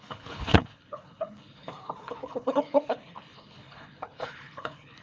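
Chickens clucking, a quick run of short clucks about one and a half to three seconds in, with a sharp knock about half a second in that is the loudest sound.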